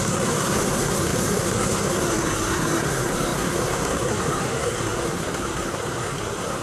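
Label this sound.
excavator engine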